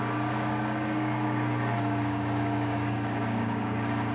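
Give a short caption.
Aciera F1 milling machine running with its spindle at about 2000 RPM while the table is fed by hand lever to mill teeth in a brass ratchet wheel. A steady machine hum.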